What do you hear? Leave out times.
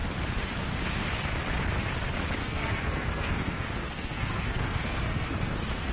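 Steady wind rushing over the microphone of a camera mounted on a moving motorcycle at road speed.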